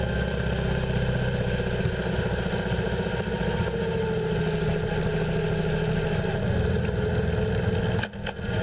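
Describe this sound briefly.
BMW R 1150 GS's boxer-twin engine running as the motorcycle rides at low speed, heard close up from the camera mounted by the engine and footpeg.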